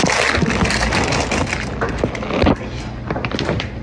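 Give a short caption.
Plastic bag rustling and crinkling as it is handled close to the microphone, with clicks and several sharp knocks of objects being moved.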